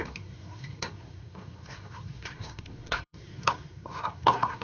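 Metal teaspoon stirring a thin yeast starter in a porcelain mug, clinking and scraping against the mug's sides in light, irregular taps.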